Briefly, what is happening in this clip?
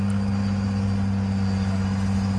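Huber-Warco motor grader's engine running steadily under load while it grades a dirt street.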